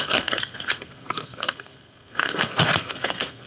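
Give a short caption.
A large cloth flag on a pole snapping and flapping as it is twirled, heard as rapid crackling snaps in two bouts.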